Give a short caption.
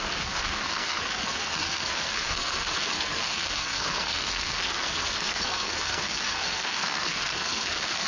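Hot oil in a kadai sizzling steadily with fine crackling, the sound of deep-frying marinated chicken.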